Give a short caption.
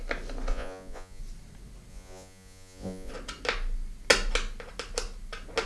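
Small metallic clicks and ticks of a Torx T5 screwdriver working the screws out of a Dell XPS 13 laptop's aluminium back cover, coming in three short bursts.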